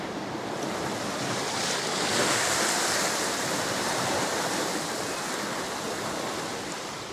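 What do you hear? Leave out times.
Small waves breaking and washing up over a pebble beach: a steady wash of surf with several bigger waves surging in with a louder hiss.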